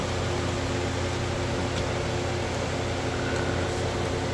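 Steady background hum of a running machine: a low drone with an even hiss over it.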